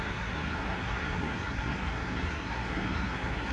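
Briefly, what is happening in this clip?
Electric passenger train running steadily along the rails: a continuous rumble of wheels on track, with a faint steady whine and occasional light ticks.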